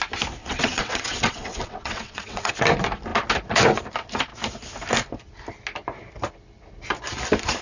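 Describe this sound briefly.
A yellow paper mailing envelope being torn open and crinkled by hand: irregular rustling and ripping of paper.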